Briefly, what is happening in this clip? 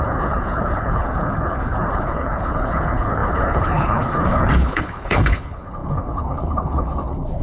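Mercedes-Benz O405 city bus's straight-six diesel idling, heard from inside the passenger cabin.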